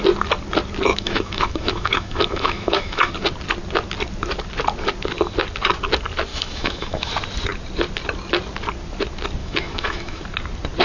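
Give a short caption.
Close-miked chewing of sukiyaki and rice.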